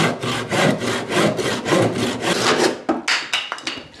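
Handsaw cutting through a softwood seat blank, in quick back-and-forth strokes about two and a half a second. After about three seconds the strokes become sparser and quieter.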